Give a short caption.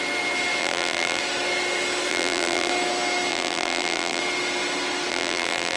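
Bandsaw running with a steady whine.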